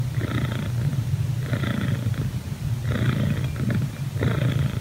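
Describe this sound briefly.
Domestic cat purring steadily, close up.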